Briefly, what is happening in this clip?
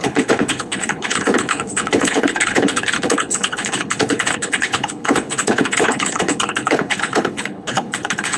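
Fast typing on a Zebronics Max Pro full-size mechanical keyboard: a dense, irregular run of key clicks and clacks, broken by a few brief pauses.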